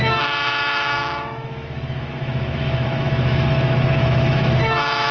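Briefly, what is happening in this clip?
Diesel freight trains passing with their air horns.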